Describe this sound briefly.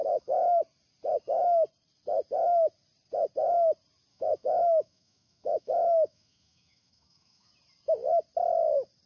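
Spotted dove cooing.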